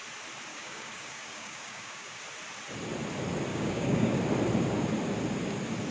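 Heavy monsoon rain hissing steadily. About three seconds in, thunder breaks in suddenly as a loud, low rumble that peaks a second or two later and slowly dies away under the rain.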